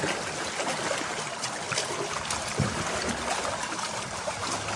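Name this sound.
waves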